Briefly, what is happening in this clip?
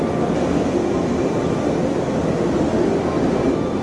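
Yellow electric commuter train running past along a station platform: a steady rumble of wheels and motors with some humming tones as the cars go by, echoing under the platform's concrete roof.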